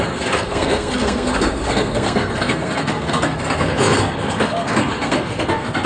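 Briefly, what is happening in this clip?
Calico Mine Ride train cars rumbling and clattering along the track at a steady pace, with a dense rattle of many small clacks.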